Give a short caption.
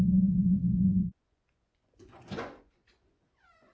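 A run of light clicks.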